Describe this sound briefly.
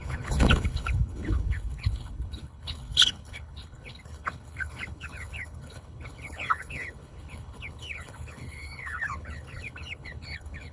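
A flock of young chickens cheeping and clucking excitedly as they crowd in to be hand-fed grapes, a busy run of short high chirps throughout, with a few bursts of low rumble.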